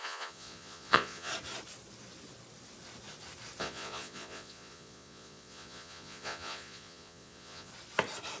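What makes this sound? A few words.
knife cutting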